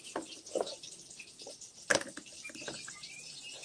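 Kitchen knife slicing kamias fruit thinly on a plastic cutting board: a handful of short, irregular cutting taps, the loudest about two seconds in.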